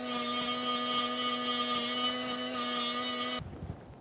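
Grinder running with a steady whine, grinding down welds; it cuts off suddenly about three and a half seconds in.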